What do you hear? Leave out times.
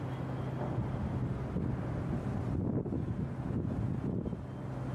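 Wind buffeting the microphone in gusts, over a steady low hum.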